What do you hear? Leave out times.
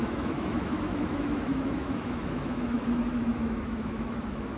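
Rubber-tyred Montréal metro train coming into the station and braking to a stop: a loud, steady rumble with a low hum that slowly falls in pitch as the train slows.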